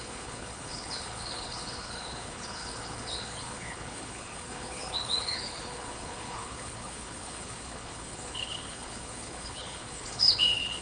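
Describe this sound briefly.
Songbirds chirping and calling in short phrases.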